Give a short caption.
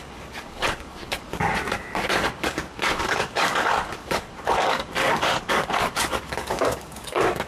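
Small scissors snipping through a thick paper pattern covered in masking tape, in runs of short quick cuts, with the paper rustling as it is turned in the hands.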